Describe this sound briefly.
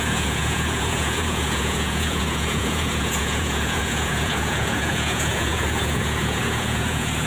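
Tractor-driven cutter thresher running: a steady low engine hum under dense, even machine noise.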